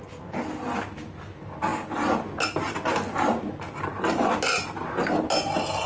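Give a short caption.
A spoon stirring thick khichda porridge in an aluminium pressure-cooker pot, scraping against the pot in irregular strokes.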